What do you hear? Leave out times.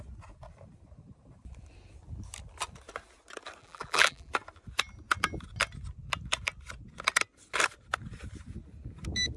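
Plastic clicks, knocks and scrapes from hands handling a small remote-control speedboat: opening its hull hatch and fitting the battery. The sharp clicks are scattered irregularly.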